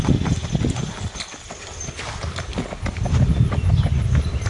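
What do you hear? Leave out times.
Hoofbeats of a Tennessee Walking Horse gaiting on packed dirt.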